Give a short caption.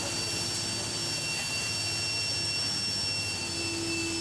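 Steady, loud rushing machine noise, like a blower running, with faint high whistling tones.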